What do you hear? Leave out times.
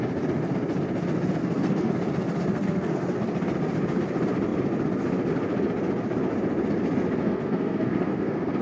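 Archive recording of a British Railways Britannia class steam locomotive working a train: a loud, steady, dense running noise.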